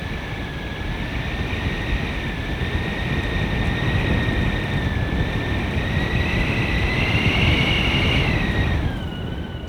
Sound effects > Natural elements and explosions
Wind - Multiple Recs
Multiple separate recordings of wind passing through a crack. Recorded with a Zoom H1essential.